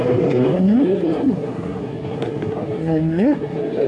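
People's voices talking in the background, with two drawn-out vocal sounds that rise in pitch, one about a second in and one near the end.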